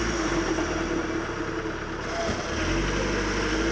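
Off-road 4x4's engine running steadily under load, with a steady electric winch whine over it as the winch hauls the vehicle out of a deep mud hole. The engine note dips briefly a little past halfway.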